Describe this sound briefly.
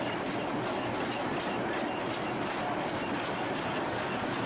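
Cab noise of the 2-6-0 steam locomotive "Norwegian" under way: a steady clatter of the wheels over the rails mixed with hissing steam.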